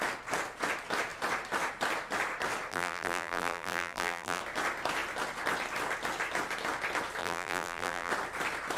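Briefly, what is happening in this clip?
A moment of near silence.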